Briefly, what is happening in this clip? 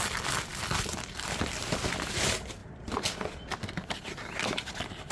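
Knife packaging being opened by hand.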